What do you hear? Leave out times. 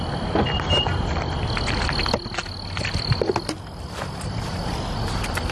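Crickets chirping steadily over footsteps.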